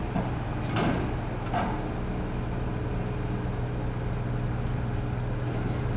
lipari harbour - cars leaving ship
cars leaving nave ferry boat